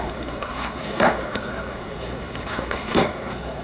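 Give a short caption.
Playing cards being dealt and snapped down one at a time onto a cloth mat.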